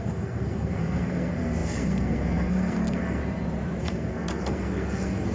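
A few faint clicks of a screwdriver working the screws of a laptop's hard-drive caddy, over a steady low hum.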